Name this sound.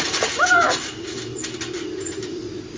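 trampoline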